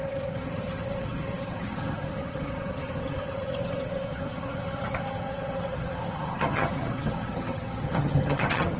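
Diesel engines of earth-moving machinery running steadily: a constant high whine over a low rumble, with a few short, sharp sounds in the last three seconds.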